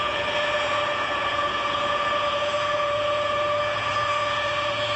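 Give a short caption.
Turbofan engines of a large four-engined military jet transport running as it taxis: a loud, steady multi-pitched jet whine over a rushing noise.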